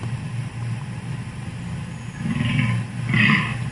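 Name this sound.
deer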